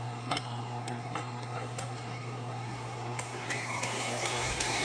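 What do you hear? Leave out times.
Light clinks of a spoon on small glass bowls.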